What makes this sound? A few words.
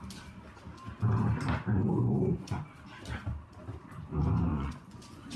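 dog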